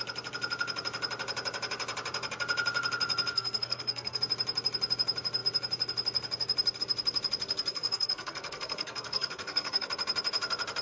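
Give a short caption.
Milling machine with a boring head cutting the inside radius of an aluminium frame.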